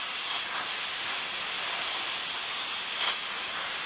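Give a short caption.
Steady hiss of an oxy-fuel torch flame playing on an apple.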